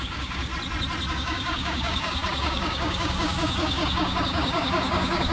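Radio-controlled ornithopter in flight: its motor and gear drive whine while the wings flap, the sound pulsing in an even rhythm with each wingbeat. The pitch sags slightly midway and the sound grows a little louder as the model comes closer.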